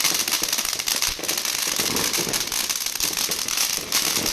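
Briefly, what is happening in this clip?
Weco Yin & Yang fountain battery spraying sparks with a steady hiss and dense crackling.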